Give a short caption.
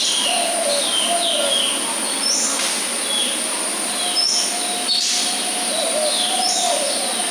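Birdsong ambience: quick high chirps and a lower call.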